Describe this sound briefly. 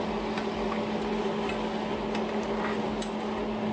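Steady kitchen appliance hum, with light scattered clinks of a spoon stirring a simmering liquid in a metal saucepan on a gas stove.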